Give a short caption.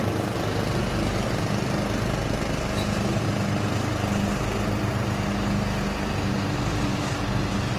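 Small engines of a 12.5 hp Craftsman riding mower and a 13.5 hp Swisher 60-inch pull-behind mower running steadily while mowing long grass.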